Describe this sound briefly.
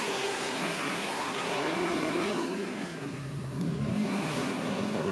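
Off-road 4x4's engine revving under load as it climbs a steep slope, its pitch holding.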